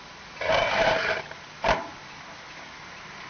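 Steady background hiss, broken about half a second in by a short rough sound lasting under a second, and by a single click a little after one and a half seconds in.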